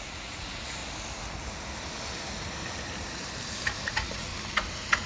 Soundscapes > Urban
A bus passing the recorder in a roundabout. The sound of the bus tires and the sound of the bus engine can be heard with rain sounds and some clicking sounds in the recording. Recorded on a Samsung Galaxy A54 5G. The recording was made during a windy and rainy afternoon in Tampere.